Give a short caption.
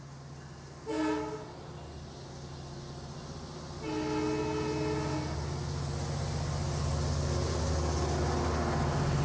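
Long Island Rail Road diesel train sounding its horn in the grade-crossing pattern (long, long, short, long) as it rolls along the platform.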